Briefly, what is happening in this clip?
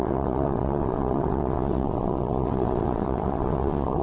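Avalanche of snow and ice from a collapsing glacier rumbling down the mountainside.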